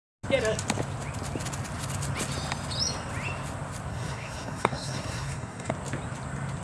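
A moment of silence at a cut, then outdoor ambience: birds chirping now and then over a low steady hum, with scattered sharp clicks.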